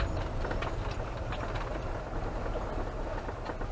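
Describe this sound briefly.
Camper van's engine running at low speed, heard from inside the cab as it drives along a gravel track, with many small clicks and rattles from the gravel and loose fittings.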